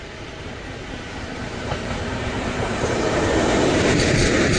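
A single diesel locomotive running light approaches and passes close by, its engine and wheel noise growing steadily louder. A few sharp wheel clacks over the rail joints come as it goes past, near the end.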